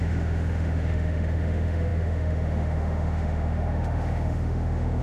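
An engine idling steadily: an even, low hum with a fine regular pulse.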